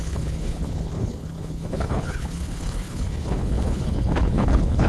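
150 cc motorcycle engine running steadily while riding over a rough dirt road. Wind rush and rumble build up and grow louder in the second half, covering the engine.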